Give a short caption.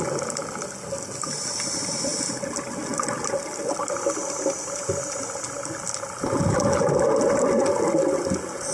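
Scuba diver breathing through a regulator underwater.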